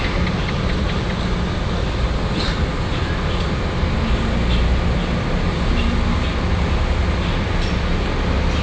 Village Restaurant Area, traffic sound
Binaural recordings, Sony PCM D100+ Soundman OKM II